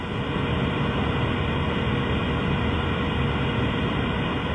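Steady background hiss and low rumble of an open microphone, with a faint steady tone; no speech.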